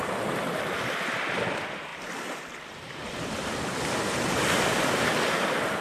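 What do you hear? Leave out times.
Black Sea surf breaking on a pebble beach.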